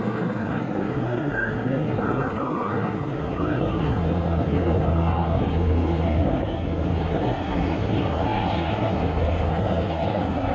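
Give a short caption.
Helicopter landing.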